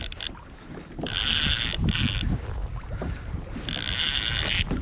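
Fishing reel drag buzzing twice, about a second each time, as a hooked fish, believed to be a tuna, pulls line off against a loosely set drag; wind rumbles on the microphone throughout.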